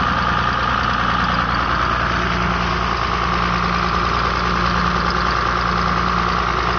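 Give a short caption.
Freshly overhauled Tata Cummins 6BTA turbocharged six-cylinder diesel engine running steadily on a test run, with a steady high whine over the engine note.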